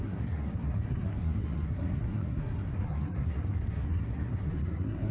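Steady low cabin noise of a Boeing 787 during descent, from its jet engines and the rush of air past the fuselage, heard from a window seat.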